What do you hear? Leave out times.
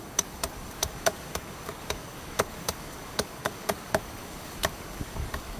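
A machete striking the top of a wooden stake, hammering it into the ground.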